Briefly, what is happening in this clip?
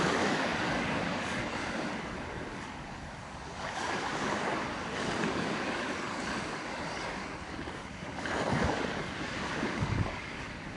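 Small sea waves breaking and washing up the beach.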